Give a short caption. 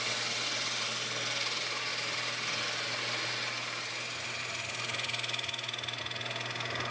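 Rikon 70-100 mini wood lathe running while a hand-held turning tool cuts down a spinning denim-and-epoxy micarta blank: a steady rough scraping over the motor's low hum.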